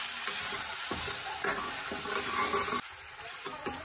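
Onion-tomato masala and freshly added ground spices sizzling in hot oil in a kadhai while a steel ladle stirs them, the spices being roasted in the oil. A sharp clink of the ladle against the pan comes about one and a half seconds in, and the sizzle drops off sharply about three seconds in.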